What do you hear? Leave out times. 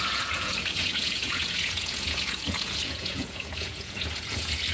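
Water running steadily from an open tap and splashing onto a wet counter.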